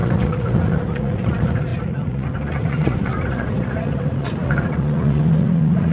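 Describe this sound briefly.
Steady low drone and rumble of a moving vehicle's engine and road noise, heard from on board.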